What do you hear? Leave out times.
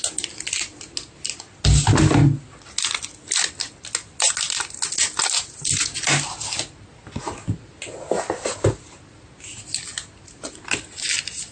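Clear adhesive tape peeling off paper in short rips, with the crinkle of the tape-backed metal bezel frames being handled and pressed down.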